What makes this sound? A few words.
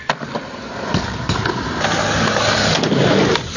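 skateboard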